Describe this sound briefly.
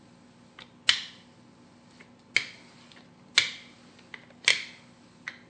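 Rolling pin working pie dough on a wooden cutting board.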